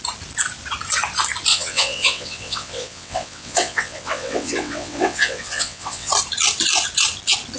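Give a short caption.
Raccoons chewing and crunching food close up: a faint, irregular run of small crisp crunches and clicks.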